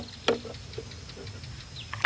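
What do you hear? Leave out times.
Irregular clicks, taps and small scrapes of hands handling a clear plastic jar and bamboo sticks bound with rubber bands, fitting the parts of a trap together.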